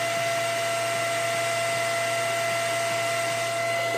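Table-mounted router spinning freely at full speed, not yet cutting: a steady high whine over a rushing hiss.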